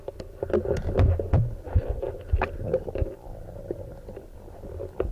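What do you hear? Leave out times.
Muffled underwater sound picked up by a camera held below the surface of a river: a steady dull water rush, broken by scattered clicks and knocks.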